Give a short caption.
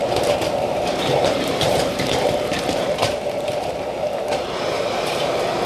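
Turnip cake slices sizzling in hot oil in a carbon steel wok over a running gas wok burner, with scattered clicks and scrapes as the wok is shaken and tossed.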